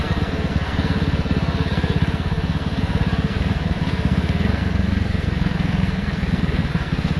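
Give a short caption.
CCM Spitfire's single-cylinder engine running as the motorcycle rides along.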